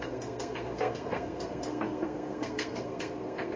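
Irregular light clicking, about three clicks a second with one louder click about half a second in, over the steady hum of an IMSAI 8080 and its floppy disk drives. It is the machine's sound during a failed CP/M boot with the Z80 card overclocked to 4 MHz, too fast for the disk drives to keep up.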